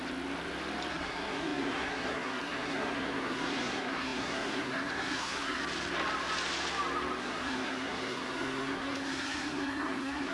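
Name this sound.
motorboat engine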